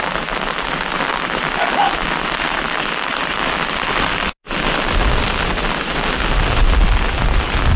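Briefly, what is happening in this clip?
Steady rain falling, an even dense patter.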